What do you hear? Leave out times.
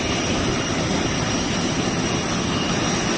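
Jet aircraft engine noise: a loud, steady rushing hum with a faint high whine.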